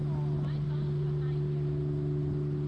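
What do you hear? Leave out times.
Motorboat engine running at steady towing speed, a loud drone mixed with rushing wake water.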